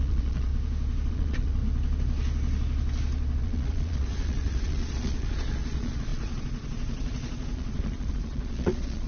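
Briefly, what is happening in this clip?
NefAZ city bus on the move, heard from inside.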